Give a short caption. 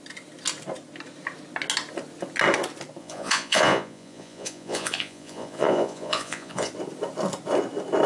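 Foil lid being peeled off a dessert pot and crumpled by hand.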